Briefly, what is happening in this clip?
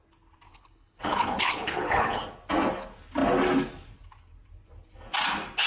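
Hard plastic clicks and knocks from spider-wrap security tags being handled and their wire cables stretched, coming in scattered bursts.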